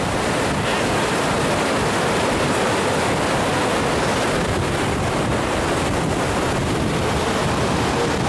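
Fast, muddy river water rushing and churning over and around a jam of driftwood logs: a steady, loud wash of water noise.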